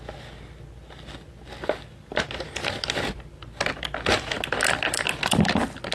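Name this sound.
plastic packaging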